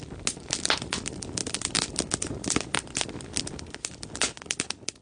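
Wood campfire crackling: irregular sharp pops and snaps over a low hiss, dying away shortly before the end.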